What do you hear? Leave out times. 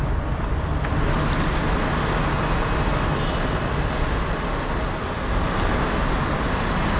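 Steady outdoor background noise with a strong low rumble and a hiss.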